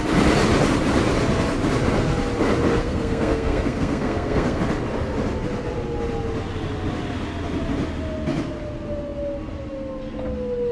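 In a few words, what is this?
electric train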